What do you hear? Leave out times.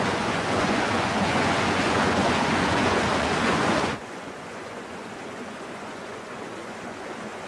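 Snow-fed mountain stream rushing loudly over boulders in whitewater.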